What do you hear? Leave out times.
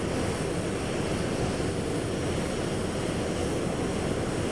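Boeing 737 jet engines running steadily on the ground: a dense rumble with a faint high whine. The level dips briefly several times.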